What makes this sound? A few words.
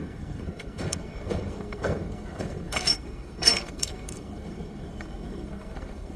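miniature dishes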